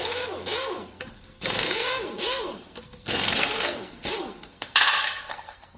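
A power tool run in short trigger bursts, two at a time, each whine rising and falling in pitch over a hiss; the last burst near the end is the loudest.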